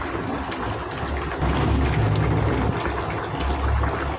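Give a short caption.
Shutki curry with okra bubbling as it simmers in a metal pot on the stove, a steady hiss.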